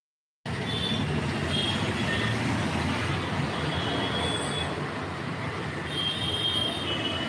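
About a second of dead silence as the live-stream audio drops out, then steady noisy background sound picked up by a phone microphone, with faint high whistling tones coming and going over it.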